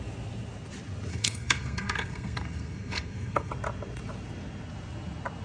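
Light metallic clicks and clinks, scattered irregularly, from metal parts and tubing being handled, over a low steady hum.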